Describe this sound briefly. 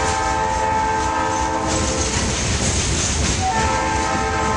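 Locomotive air horn sounding two long blasts.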